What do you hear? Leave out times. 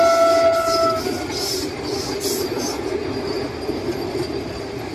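Vande Bharat Express electric multiple-unit train passing at speed.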